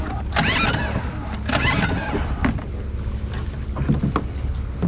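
Repeated pull-start attempts on a Suzuki 2 hp outboard motor: the recoil starter cord is yanked several times, each pull a short whir rising in pitch, and the engine does not fire. A steady low rumble of wind and water runs underneath.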